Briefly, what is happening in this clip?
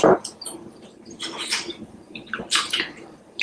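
Sipping and slurping hot broth from small bowls, in short wet bursts.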